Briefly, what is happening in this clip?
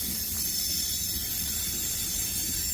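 Freight train cars rolling slowly past with a steady high-pitched screech of brakes dragging on the wheels, over a low rumble. The train seems to be moving with its brakes still applied.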